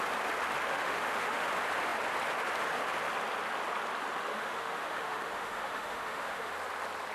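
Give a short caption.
Shallow creek rushing over rocks.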